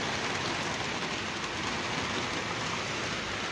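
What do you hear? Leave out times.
Heavy thunderstorm downpour: a steady, dense hiss of rain pouring onto a wet road.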